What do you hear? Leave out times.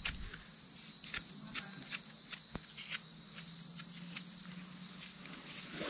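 Insects droning steadily at a high pitch.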